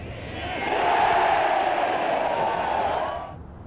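Golf gallery cheering and applauding as a putt is holed. The cheer swells about half a second in, holds, then dies away shortly before the end.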